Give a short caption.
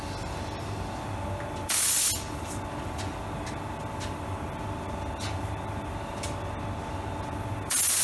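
SATAjet 5000 RP spray gun with a 1.2 mm nozzle spraying clear coat with a loud, steady air hiss, over a steady low hum.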